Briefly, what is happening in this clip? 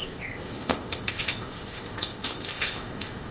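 Dried red chillies being broken apart by hand, their brittle skins crackling and snapping in quick, irregular clicks.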